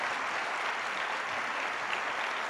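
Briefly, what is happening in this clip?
Audience applauding.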